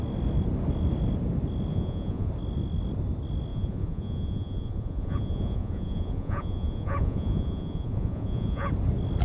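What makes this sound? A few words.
frogs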